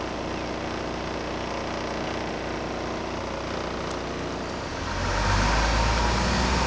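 Open-top double-decker tour bus heard from its upper deck: the diesel engine running steadily, then louder from about five seconds in, with a low rumble of wind on the microphone and hiss as the bus gets going.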